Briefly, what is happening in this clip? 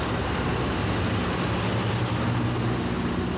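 Vehicle engine running steadily with a low hum.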